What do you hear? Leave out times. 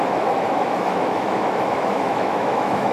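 Onboard running sound of a JR Kyushu 305 series electric train, heard inside motor car MoHa 305-105 as it travels through a subway tunnel: a steady rumble of wheels on rail at an even speed, with no clear rise or fall in pitch.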